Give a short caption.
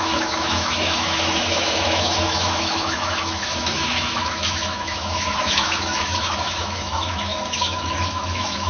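Water running steadily from a bathtub's handheld shower sprayer, splashing into the tub and onto a dog being wetted down for a bath.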